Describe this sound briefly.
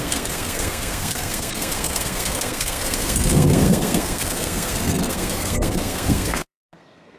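Steady heavy rain, with low rolls of thunder.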